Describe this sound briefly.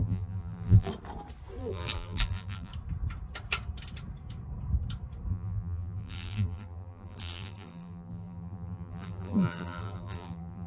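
Handling noises from an oil change under a truck.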